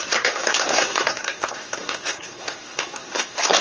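Paper packaging rustling and crinkling as it is handled and opened by hand: a run of crisp crackles that thins out midway and picks up again briefly near the end.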